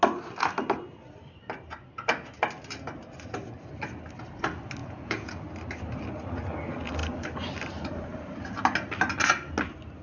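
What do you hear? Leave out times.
Irregular metal clicks, taps and scrapes as a nut is fitted onto a bolt through a door hinge on a thin aluminium frame.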